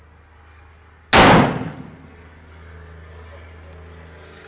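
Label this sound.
revolver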